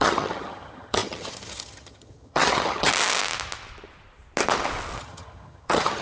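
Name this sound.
firework cake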